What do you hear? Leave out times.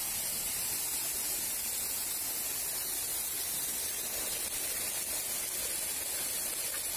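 Loud, steady rush of splashing falling water.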